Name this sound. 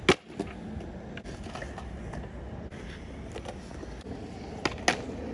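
skateboard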